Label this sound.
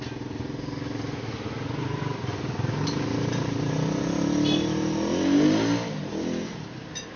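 engine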